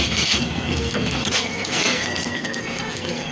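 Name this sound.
pepper shaker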